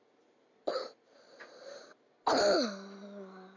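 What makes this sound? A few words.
cough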